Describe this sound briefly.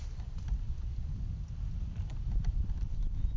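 Wind buffeting the camera's microphone: a loud, low rumble that runs on unevenly.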